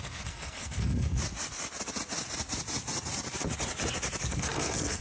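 Dominator firework strobe popping: a rapid, irregular crackle of sharp pops, several a second. A dull low thump comes about half a second in.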